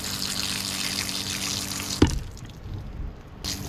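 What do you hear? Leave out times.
Fresh water spraying from a handheld shower head, rinsing the guts out of a halved crayfish. The spray comes in three spells with a low steady hum beneath it, and two sharp knocks fall where the spray stops.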